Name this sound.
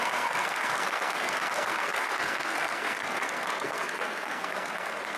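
crowd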